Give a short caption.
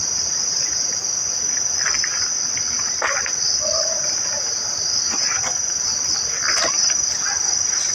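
A steady, high-pitched insect chorus trilling without a break, with irregular crunching footsteps on a dry, leaf-covered dirt path.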